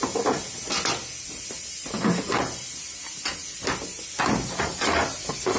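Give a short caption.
Irregular plastic knocks, clicks and brief scrapes as the detergent dispenser housing of a front-loading washing machine is wiggled loose and lifted out of the cabinet.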